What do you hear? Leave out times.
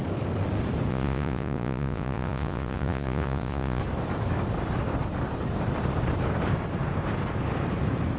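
Motorboat running at speed: wind buffeting the microphone over the steady noise of the outboard motor and rushing water.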